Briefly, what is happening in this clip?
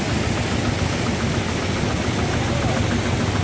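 Steady rushing noise, like fast-flowing water.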